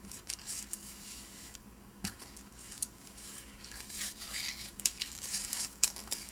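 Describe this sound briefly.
Fingernails scratching and tracing over shiny gift wrap around a packaged soap. A faint, crinkly scratching with small clicks that comes and goes.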